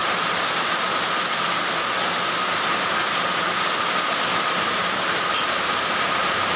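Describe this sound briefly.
Steady heavy rain falling, a dense even hiss of drops on wet ground and leaves.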